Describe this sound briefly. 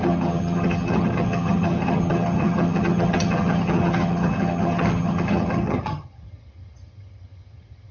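Midea front-loading washing machine's drum motor turning the drum in one long wash tumble, a steady low hum with scattered clicks and knocks from the tumbling laundry.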